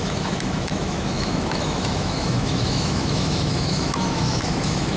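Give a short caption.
Sparse sharp crackles and pops from a wok of soy-braised fish simmering over a coconut-shell charcoal fire.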